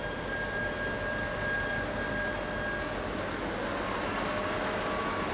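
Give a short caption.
SJ Y2 (IC3-type) diesel multiple unit rolling into the platform and passing close by, its running noise growing steadily louder.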